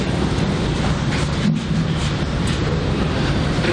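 A steady low rumble with a few faint, short knocks and shuffles.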